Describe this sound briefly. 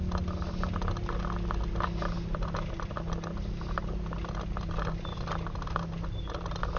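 Bicycle rattling and clattering over a rough road, with dense irregular clicks over a steady low hum.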